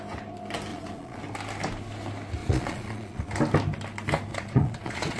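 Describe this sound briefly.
Christmas wrapping paper crinkling and tearing as a dog bites and rips at a wrapped gift held in someone's hands.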